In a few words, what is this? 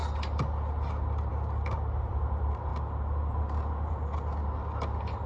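tetherball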